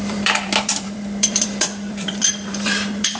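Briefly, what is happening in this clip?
Metal tools clinking, tapping and scraping against a differential cover as its fill plug is refitted after an oil fill.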